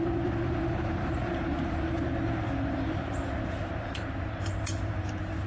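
A steady low engine rumble, like a vehicle running, slowly fading. A couple of sharp clicks come about three and a half and four and a half seconds in as a SOG folding saw is folded closed, the second click the loudest sound.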